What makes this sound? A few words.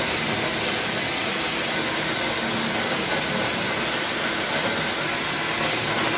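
gunning nozzle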